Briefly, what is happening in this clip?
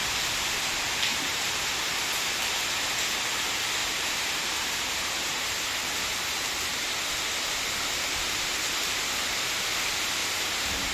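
Heavy rain falling steadily: a dense, even hiss.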